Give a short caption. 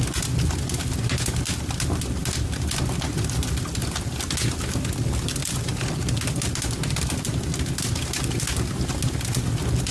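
Dense, irregular crackling clicks over a low steady hum, like static or surface noise on a poor audio line.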